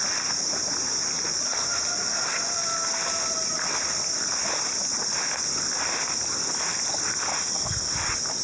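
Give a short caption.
Steady, high-pitched chorus of insects buzzing without a break, with scattered brief rustles.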